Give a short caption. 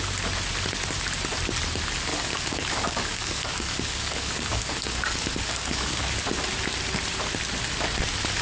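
Steady rain falling on a hard surface, a continuous hiss scattered with individual drop ticks.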